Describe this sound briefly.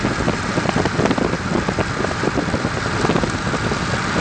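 Wind and rain on the microphone under a thunderstorm: a dense, uneven crackle of many small pops and rustles.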